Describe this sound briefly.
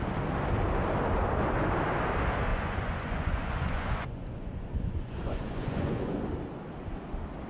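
Surf breaking and washing up a cobble beach, coming in slow swelling surges, with heavy wind rumble on the microphone.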